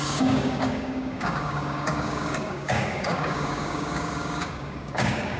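Amada HA250 band saw running with a steady motor and blade hum, broken by four sharp metallic knocks spaced one to two and a half seconds apart.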